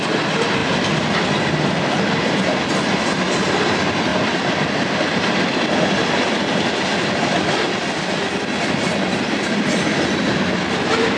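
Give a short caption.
Freight train of covered hopper cars rolling past at a steady speed: a continuous, even rumble of steel wheels on the rails.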